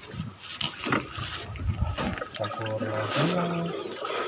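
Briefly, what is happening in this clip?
Steady, high-pitched drone of insects in riverside forest vegetation, with faint low voices under it.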